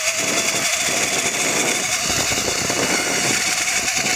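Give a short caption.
Zipline trolley pulleys whining along the steel cable over a steady hiss.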